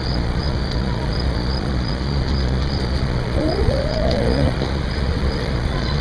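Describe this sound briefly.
Backyard hens calling softly.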